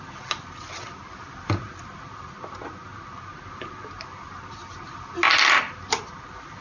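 Lab bench handling noises as bottles and glassware are put down and opened: light clicks, a soft knock about two seconds in, and a louder brief clatter of glass and a plastic screw cap a little after five seconds.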